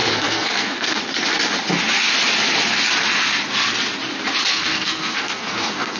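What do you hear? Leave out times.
Plastic bag of rabbit feed pellets crinkling and rustling.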